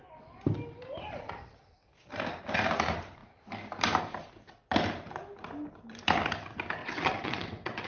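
Toy pieces being handled and knocked together on a shelf: clattering with several sharp knocks.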